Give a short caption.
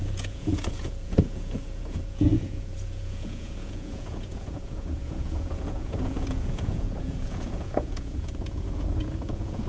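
Car pulling away and driving, heard from inside the cabin.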